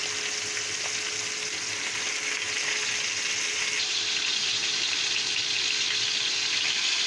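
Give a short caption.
A leg of lamb searing in hot vegetable oil in a cast-iron frying pan, a steady sizzle as it is browned to a golden crust on all sides.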